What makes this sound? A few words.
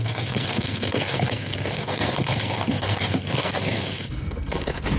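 shrink wrap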